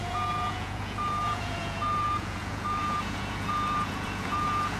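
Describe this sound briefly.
Heavy diesel earthmoving machinery running steadily.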